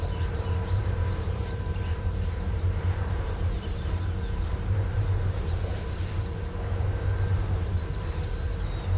One advantage of an audio stream is the mics are left alone - no humans are present. This means that wildlife sometimes comes very close and maybe even investigates. One hears this happening without really knowing who is there. It could be a falling leaf, a hungry mouse, a breath of wind or a fluttering bird.
Brandenburg, Deutschland